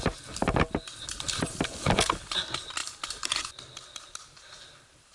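Footsteps through tall grass and brush, with rustling and crackling of stems and twigs; the irregular clicks come thick at first and thin out and fade over the last couple of seconds.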